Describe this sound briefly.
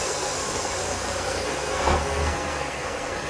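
A semi truck's diesel engine running steadily.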